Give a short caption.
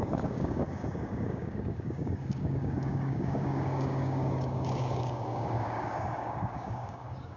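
Wind buffeting the microphone with road noise while riding an electric bike.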